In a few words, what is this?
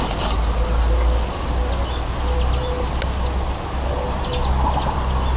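insect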